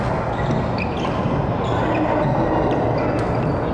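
Doubles badminton rally: a few sharp racket hits on the shuttlecock and quick footwork on the court mat, over the steady din of a busy hall.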